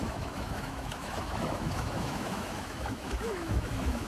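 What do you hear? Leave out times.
Water rushing and splashing along a log flume's trough as the log boat is carried along between drops.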